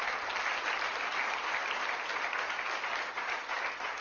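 Studio audience applauding, a steady dense patter of many hands clapping.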